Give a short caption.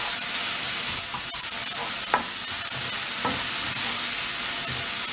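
Chopped tomato and onion sizzling in oil in a wok, with a spatula stirring and scraping through them now and then; the tomato is being cooked down until soft.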